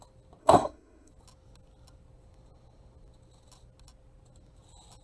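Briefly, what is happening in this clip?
Small clicks and taps of artificial flower stems and craft tools being handled on a cutting mat.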